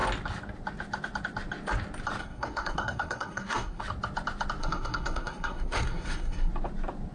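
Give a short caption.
Small clicks and taps of a steel hex key working the motor mount screws beside the pinion and spur gears of a Traxxas X-Maxx RC truck.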